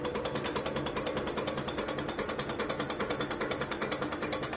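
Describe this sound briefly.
Diesel injection pump test bench running a pump for an Isuzu 4JB1 engine, its DLLA154 nozzles chattering rapidly as they spray fuel into the graduated test glasses during a delivery test, over a steady hum.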